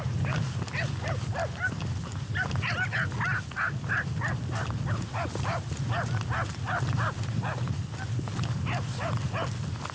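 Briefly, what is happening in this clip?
Tracking dogs barking and yelping over and over.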